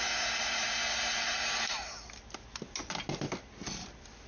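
Electric heat gun blowing steadily with a motor whine. It cuts off with a click about two seconds in, and a few light knocks follow.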